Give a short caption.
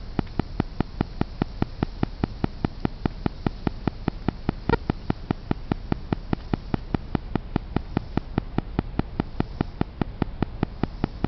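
Trail camera's own recording noise.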